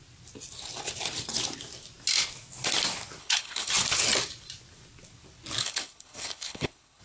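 Close-up chewing of a bite of fried chicken sandwich on a croissant bun, in irregular bursts that start about half a second in, are loudest in the middle, and return twice briefly near the end.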